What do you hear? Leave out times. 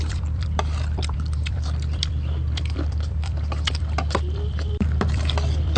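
Close-up chewing and crunching of crispy fried food, with irregular sharp clicks of metal spoons against plates and tray, over a steady low hum.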